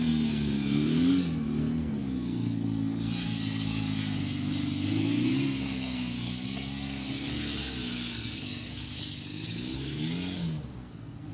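Off-road 4x4 engine revving under load, its pitch climbing and dropping again several times. Near the end the sound cuts abruptly to a steadier, deeper engine drone.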